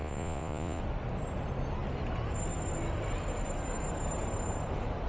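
City street traffic noise: a steady mix of passing vehicles' engines and tyres.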